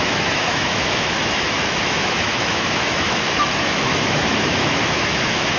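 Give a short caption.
A large waterfall pouring: a steady, even rush of falling water.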